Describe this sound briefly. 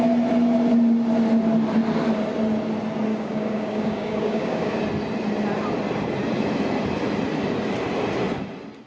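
A WAP-7 electric locomotive and its passenger coaches approaching and passing close by.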